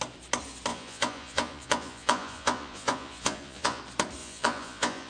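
A mallet tapping the lower end of a new lift-kit shock absorber into its axle mount: about fifteen even knocks, roughly three a second.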